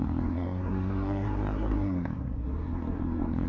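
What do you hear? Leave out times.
Suzuki DR-Z400SM's single-cylinder four-stroke engine accelerating hard.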